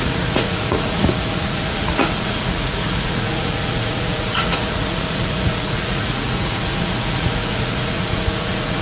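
Steady surface hiss and mains hum from a 78 rpm record player on a Perpetuum Ebner Rex changer after the record has ended, with a few scattered clicks. The sound cuts off abruptly near the end.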